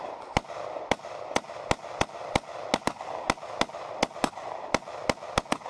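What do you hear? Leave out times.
Rifle gunfire.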